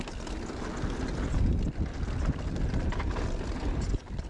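Wind rushing over the microphone as a mountain bike descends a rough trail, with a steady clatter of knocks from the tyres and frame over roots and rocks.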